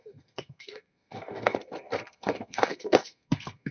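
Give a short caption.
Crinkling and rustling of plastic wrap and cardboard in short, irregular bursts as a sealed box of 2017 Panini Vertex football cards is unwrapped and opened.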